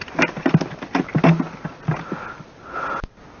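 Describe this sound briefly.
Handling noises in an inflatable boat.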